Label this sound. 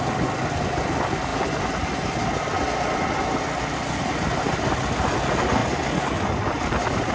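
motorcycle engine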